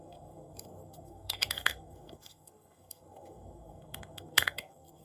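Small plastic lip-shaped pots being handled: a quick cluster of sharp plastic clicks about a second in, then another sharp snap near four and a half seconds in as a pot's lid is opened, with faint ticks between over a low steady hum.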